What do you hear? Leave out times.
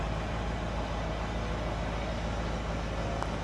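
1959 Ford Skyliner retractable hardtop mechanism running as the steel roof lifts and folds back into the trunk: a steady mechanical drone over a low hum, with a faint whine that slowly rises in pitch.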